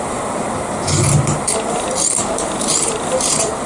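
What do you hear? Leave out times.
Large dressmaking scissors cutting through folded fabric around a round template.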